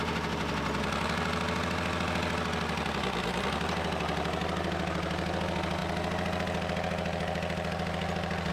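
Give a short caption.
The WWII Chevrolet truck's old inline-six engine runs steadily as the truck drives slowly.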